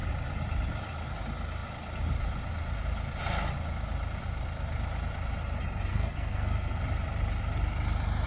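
Compact tractor's diesel engine running steadily as it pulls a potato digger through the field, with a brief hiss about three and a half seconds in.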